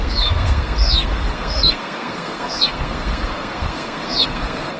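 Chicks peeping: a series of about six high, quickly falling chirps at irregular intervals. A low rumble runs under the first two seconds.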